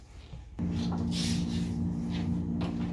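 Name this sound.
hum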